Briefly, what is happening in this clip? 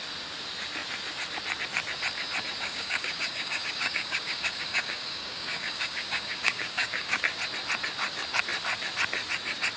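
Knife blade scraped quickly along a split stick, shaving off fine wood curls for tinder.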